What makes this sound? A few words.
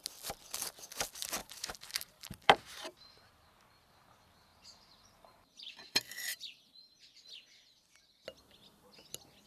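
pouring liquid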